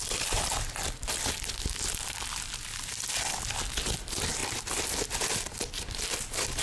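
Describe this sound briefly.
Slime being squished and worked, a continuous run of small sticky crackles and pops.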